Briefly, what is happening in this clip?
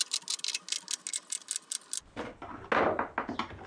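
Metal hand tools being laid out and hung on hooks on a plywood tool wall. First comes a quick run of light metal clicks and clinks. Later there are separate louder knocks and thunks.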